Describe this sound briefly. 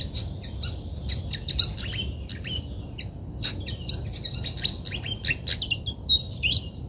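Small songbirds calling busily: rapid runs of sharp ticking chips mixed with short upward-sweeping whistled notes, going almost without a break.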